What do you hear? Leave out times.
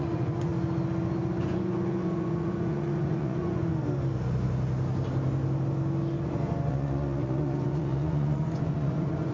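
Alexander Dennis Enviro 400 double-decker bus with a Voith automatic gearbox, heard from inside the passenger saloon.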